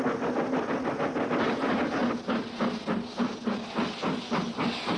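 Steam locomotive chuffing, its exhaust beats blurred at first and then coming clear and regular at about three a second from about two seconds in.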